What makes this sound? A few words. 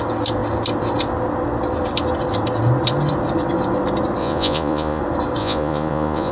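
hand tools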